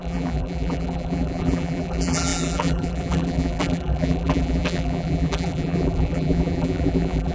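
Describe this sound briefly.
Passenger train running at speed, heard from a coach just behind its WDP4D diesel-electric locomotive: a steady heavy rumble of the engine and the wheels on the rails, with a faint high whine and a few sharp clicks now and then.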